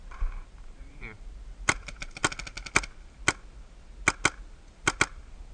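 Paintball markers firing: a fast string of about a dozen shots starting about two seconds in, then a single shot and two quick pairs of shots.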